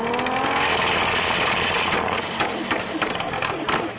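Tuned 700 hp Nissan Skyline R32 GT-R engine revving, its pitch rising for about two seconds, then a rapid string of exhaust pops and crackles.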